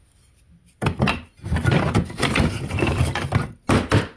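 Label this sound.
wood pieces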